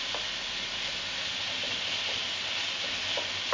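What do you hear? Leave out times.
Raw chicken pieces sizzling in a frying pan with browned peppers.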